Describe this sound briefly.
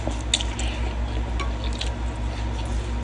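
Close-up eating sounds: wet chewing and slurping of spicy noodles, with scattered mouth smacks and a few sharper clicks of a fork against a glass bowl, over a steady low hum.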